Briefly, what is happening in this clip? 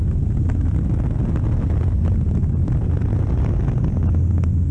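Great Lakes 2T-1A-2 biplane's four-cylinder Lycoming engine and propeller running with a steady drone, heard from the open cockpit.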